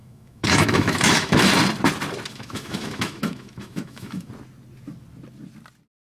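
A sudden loud crash of something breaking, followed by a scatter of sharp clicks and tinkles from falling pieces that thin out over about five seconds, over a low steady hum. The sound cuts off abruptly near the end.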